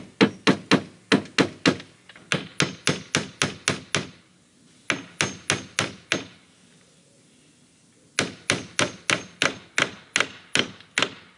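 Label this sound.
hammer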